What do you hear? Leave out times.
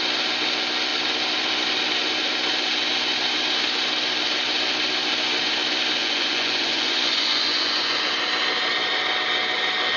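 Old 7.2-volt cordless drill running continuously under load, turning a trolling-motor prop on a length of all-thread to push a kayak: a steady motor whine with the prop churning the water.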